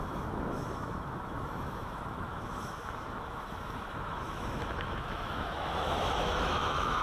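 Wind rushing over the microphone of a camera riding along a road, with a steady rumbling hiss. Near the end a louder hiss swells up.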